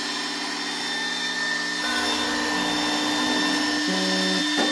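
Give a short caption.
ShopBot Desktop CNC router spindle running steadily at about 20,000 rpm with a steady whine, a 1/16-inch tapered HSS end mill cutting the blades of a small metal cooling fan.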